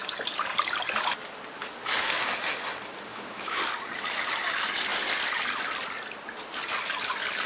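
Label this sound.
water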